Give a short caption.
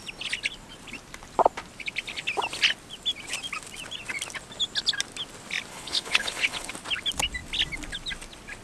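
A flock of hens with young chicks clucking and cheeping while dust bathing, with many short scratchy rustles in loose dirt among the calls.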